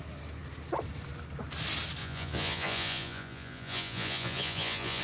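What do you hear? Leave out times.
Rustling and scratching in straw bedding as a silkie hen and her call ducklings move about.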